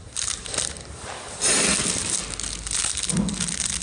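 Clear plastic flow-wrap packs of cookies crinkling as they are handled. The crinkling comes in irregular bursts, with a longer stretch about two seconds in and a sharp click about three seconds in.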